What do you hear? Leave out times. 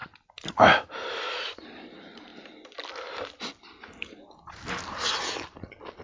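Close-miked eating of a hand-fed mouthful of rice, kidney beans and meat.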